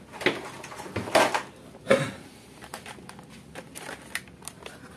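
Handling noises from tools and parts being moved on a workbench: a few short scrapes and knocks in the first two seconds, then lighter, scattered clicks.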